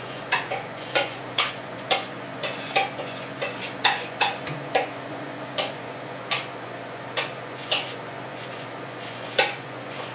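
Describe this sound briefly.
Spoon clinking against a glass mixing bowl as a thick mixture is stirred, in irregular light taps.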